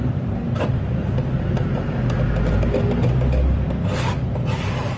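A stack of metal blades sliding and rubbing in the channel of a blade dispenser as it is loaded and pushed along. There is a sharp click about a second in and two short rasping scrapes near the end.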